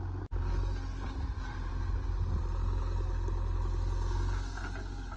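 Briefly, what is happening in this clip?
JCB 3DX backhoe loader's diesel engine running steadily under load while the backhoe arm drags piles of dry brush.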